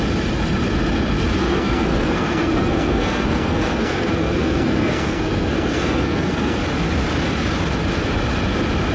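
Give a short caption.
Container freight wagons rolling past on the track: a steady rumble with clattering over the rail joints and thin squeals from the wheels.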